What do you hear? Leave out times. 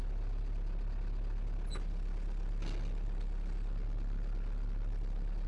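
Zetor 7011 tractor's four-cylinder diesel engine idling steadily, heard from inside the cab, with a few light clicks and knocks.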